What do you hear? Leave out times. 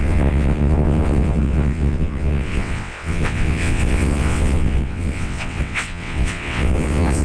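Wind buffeting the microphone on an open fishing boat at sea.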